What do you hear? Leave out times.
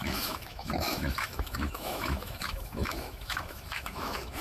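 Pigs grunting while they feed with their snouts in the dirt: short, low grunts at irregular intervals.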